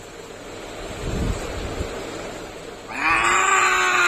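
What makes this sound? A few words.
boy crying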